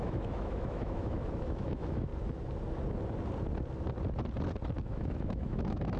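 Steady wind buffeting the microphone on a boat under way, with the boat's engine and water noise underneath.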